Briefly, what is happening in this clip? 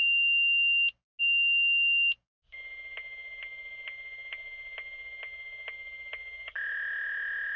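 Fax machine call and handshake tones.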